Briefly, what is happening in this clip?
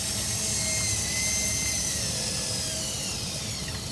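Small electric motors of a radio-controlled crawler crane whining over a low hum, their pitch rising and falling as the hoist and swing work the grab bucket.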